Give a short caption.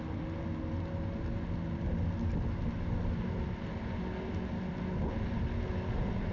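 Riding noise of an electric scooter rolling along a paved path: a steady low rumble from the wheels and passing air.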